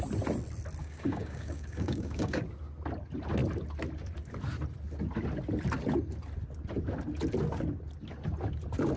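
Water lapping and splashing with irregular small knocks, over a steady low wind rumble on the microphone.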